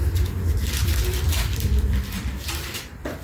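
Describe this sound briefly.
Rustling and handling noises: several short brushing sounds over a steady low rumble.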